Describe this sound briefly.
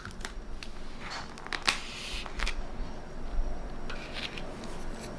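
Scattered light clicks and rustles of tableware being handled: chopsticks and a paper instant-noodle cup of soup on a wooden table.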